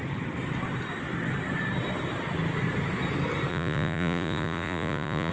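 Steady street traffic: a continuous low rumble of motor scooters, motorcycles and other vehicles passing.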